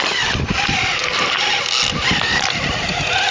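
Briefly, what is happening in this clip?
Radio-controlled Losi Comp Crawler's electric motor and gearbox whining in stop-start spells as it crawls over rock. The pitch rises and falls with the throttle, with brief pauses between spells.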